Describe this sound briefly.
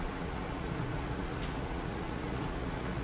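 Cricket chirping: about fourteen short, high chirps at uneven intervals over a steady hiss.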